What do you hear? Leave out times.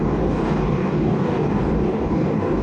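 R68A New York City subway train running through a station at speed without stopping: a steady, loud rumble of wheels on rail, with a couple of brief sharp clicks.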